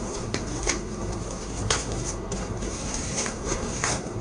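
Plastic bubble-wrap packaging crinkling and crackling as it is handled and pulled off a box, with irregular sharp crackles, the loudest about two and four seconds in.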